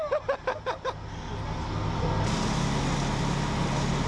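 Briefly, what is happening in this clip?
Fire engine's engine running steadily, feeding its pump while a deck-gun water stream sprays, with the hiss of the water.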